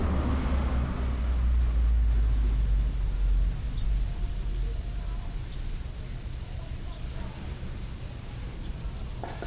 In the square, traffic sound, Far from the woodworking sound